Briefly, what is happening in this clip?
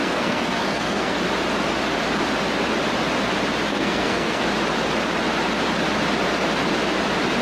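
Steady rain, an even hiss that holds the same level throughout.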